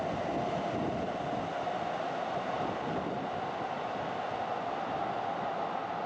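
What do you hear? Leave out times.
Kintetsu 7000-series electric train pulling away, its VVVF inverter and traction motors whining in a steadily rising pitch as it accelerates, over the running noise of wheels on rail.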